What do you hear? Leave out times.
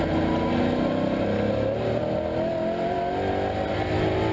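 TVR Tuscan's V8 engine at racing speed, heard from inside the cabin.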